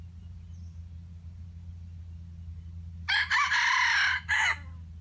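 A red junglefowl rooster crows once, about three seconds in: a short opening note, a long middle part and a clipped final note, lasting about a second and a half. A faint steady low hum runs underneath.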